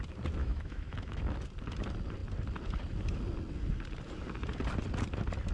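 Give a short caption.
Mountain bike being ridden down a trail.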